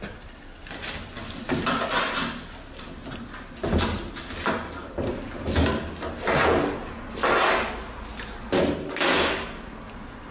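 A series of irregular scrapes and clunks from tools and metal transmission parts being handled and slid on a work surface, busiest in the second half.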